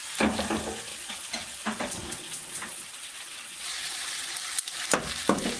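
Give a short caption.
Sundae and chopped vegetables sizzling in a frying pan on a gas hob as they are stir-fried, with the clicks and scrapes of a spatula against the pan.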